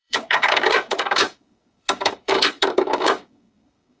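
Small neodymium magnetic balls clicking and snapping together as rows of them are pressed onto a stack. The clicks come in two quick clusters with a pause between.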